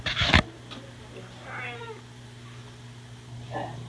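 Domestic cat meowing, with a short call about two seconds in and another near the end. A sharp, loud knock close to the microphone comes about half a second in.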